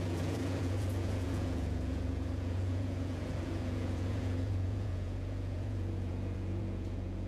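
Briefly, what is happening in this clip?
Two sharp clicks as a floor button is pressed in a KONE traction elevator car.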